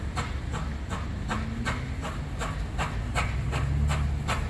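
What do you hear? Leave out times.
Steam locomotive 3801, a NSW C38 class Pacific, working towards the listener.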